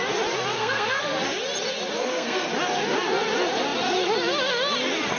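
Several radio-controlled off-road racing cars running on a dirt track, their motors whining and constantly rising and falling in pitch as they speed up and slow down through the course.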